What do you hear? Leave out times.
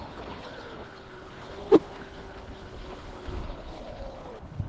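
Electric motor of an OSET 20R kids' trials motorcycle whining, its pitch sliding down and back up with the throttle during wheelie attempts.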